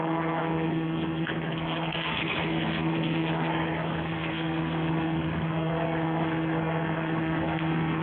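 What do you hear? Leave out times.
A machine hums steadily at one even pitch.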